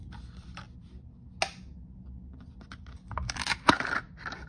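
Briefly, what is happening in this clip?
Plastic wrapping of a toy blind-bag ball being torn and crinkled open by hand, in loud rustling bursts with quieter handling between.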